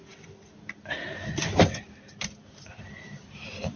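A door being opened: light latch clicks and a short faint scraping squeak about a second in.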